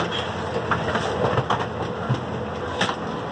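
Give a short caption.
Station platform noise beside a train waiting to depart: a steady hum with a faint steady tone under it, and many scattered clicks and knocks.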